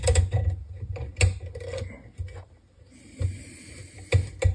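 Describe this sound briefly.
Irregular metallic clicks and scrapes from hands working the recoil spring onto the gas tube of a Remington Model Four semi-automatic rifle, with low knocks from handling.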